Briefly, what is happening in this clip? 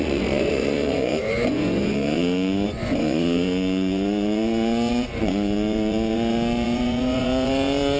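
Husqvarna 125 WRE's two-stroke single with its Giannelli exhaust, revving up and down under way.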